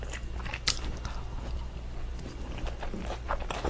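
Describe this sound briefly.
Close-miked chewing of meatball spaghetti in tomato sauce: soft, wet mouth sounds and small irregular clicks.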